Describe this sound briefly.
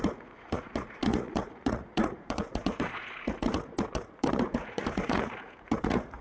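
Fireworks going off in quick succession.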